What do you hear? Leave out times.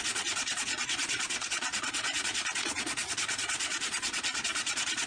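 Sandpaper rubbed rapidly back and forth by hand against the square end of a chopstick.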